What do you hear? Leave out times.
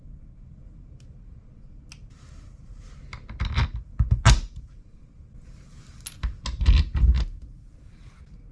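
A DeWalt cordless drill runs in several short bursts, its motor speeding up and slowing down as it drives screws into a plastic toilet flange on a sump pit lid. Quieter handling and tool noises come between the bursts.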